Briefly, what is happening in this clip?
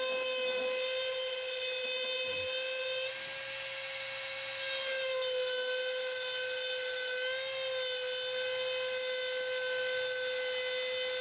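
Dremel rotary tool running at high speed with a steady high whine as its bit grinds plunge cuts into pine. The pitch dips slightly several times as the bit bears into the wood.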